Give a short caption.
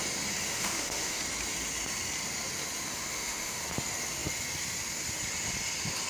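Model tram running on its layout track: a steady whirring hiss from the small electric motor and wheels, with a few sharp clicks along the way.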